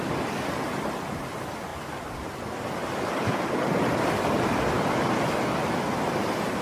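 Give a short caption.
Small sea waves breaking and washing up a sandy beach.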